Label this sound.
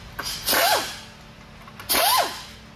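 air hammer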